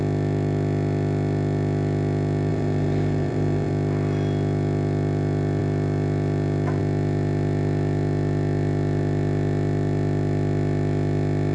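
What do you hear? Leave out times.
Steady low electric hum of an aquarium air pump running, with no change in level.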